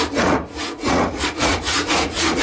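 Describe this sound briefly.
A few scattered knocks and scrapes.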